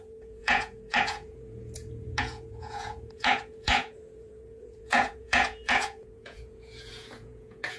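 Kitchen knife chopping seedless tomatoes on a plastic cutting board: about a dozen sharp, irregular knocks. Near the end comes a short scraping as the diced tomato is slid off the board into a plastic bowl.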